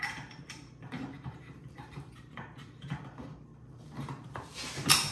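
Small irregular clicks and taps of steel rifle parts and screws being handled and fitted during reassembly of an M1916 Mauser, with one louder knock about four and a half seconds in.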